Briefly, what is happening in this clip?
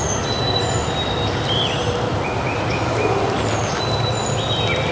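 Dawn birdsong in the woods.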